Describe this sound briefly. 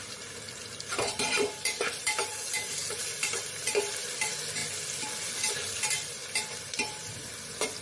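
Onions and spices frying in oil in a metal pot, sizzling steadily.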